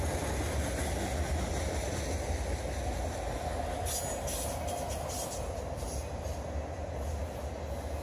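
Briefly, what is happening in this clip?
A freight train of covered hoppers, tank cars and autorack cars rolling past close by, with a steady rumble of steel wheels on rail.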